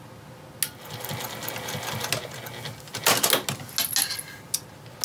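Juki sewing machine running for about two seconds while topstitching along a zipper. It stops, and a run of sharp clicks and clacks follows as the work is taken out and the threads are trimmed; the clicks are the loudest sounds.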